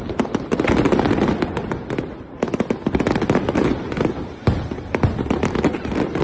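Aerial fireworks bursting in a dense barrage: a rapid, continuous run of bangs and crackles, with a few heavier reports standing out.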